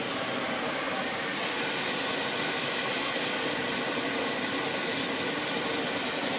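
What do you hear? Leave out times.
Steady whirring machinery noise of a running EVA spiral hose extrusion line, its motors and blowers running continuously.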